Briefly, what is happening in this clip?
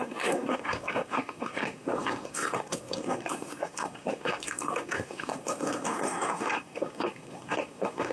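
A person eating close to the microphone.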